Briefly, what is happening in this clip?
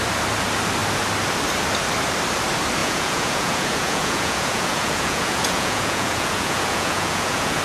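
A river rushing steadily, with a faint knock or two.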